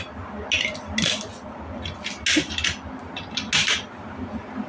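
Small plastic building bricks clicking and clattering as they are handled and fitted together, with a few sharper clicks.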